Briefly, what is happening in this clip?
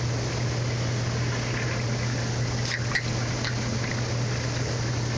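Hot tub jets running: water churning and bubbling over a steady low hum from the jet pump.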